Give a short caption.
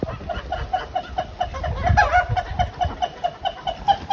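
A flock of free-range domestic geese and chickens calling: a busy, continuous chatter of rapid calls.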